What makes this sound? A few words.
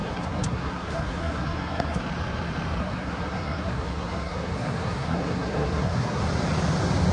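van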